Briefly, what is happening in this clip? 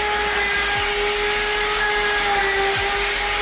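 Electric plunge router running with a steady whine while it cuts a mortise in a wooden window-frame timber.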